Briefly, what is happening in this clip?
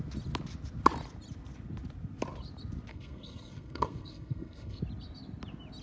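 Tennis ball being struck by a racket and bouncing on a hard court.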